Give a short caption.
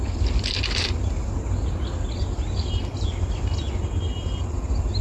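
Birds chirping and insects calling over a steady low rumble.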